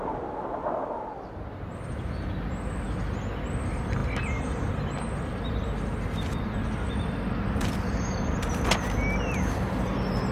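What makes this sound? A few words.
car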